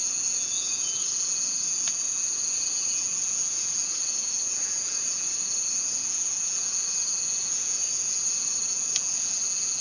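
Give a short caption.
Steady, high-pitched chorus of insects in the forest.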